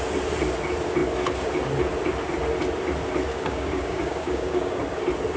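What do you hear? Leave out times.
A machine running steadily.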